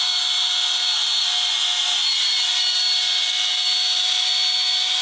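Small electric trim router running at a steady high whine while routing an aerated concrete block.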